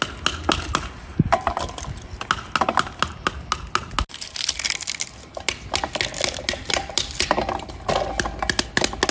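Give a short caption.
Ripe pomegranates being cut and broken apart by hand over an enamel basin: frequent sharp cracks and clicks from the tearing peel and from seeds and knives knocking against the basin.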